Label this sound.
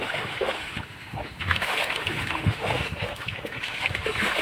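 water splashing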